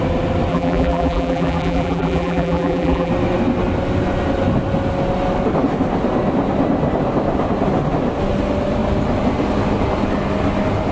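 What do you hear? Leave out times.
Tokyu 8500-series electric train running, heard from inside a motor car: a steady rumble of wheels and traction motors with whining tones.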